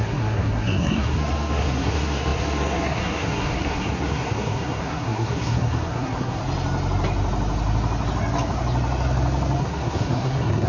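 A motor vehicle's engine running steadily at idle, a low hum that rises and falls a little in pitch.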